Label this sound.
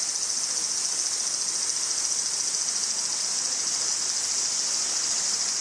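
insects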